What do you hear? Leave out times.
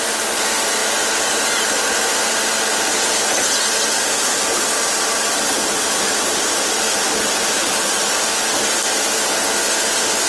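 Interior noise of a bus cruising at highway speed: a steady drone of engine and road noise with a few held tones, heard inside the cabin.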